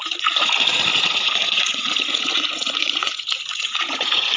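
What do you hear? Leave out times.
A stream of water pouring from a PVC pipe into a plastic jerry can, a steady splashing rush with brief dips.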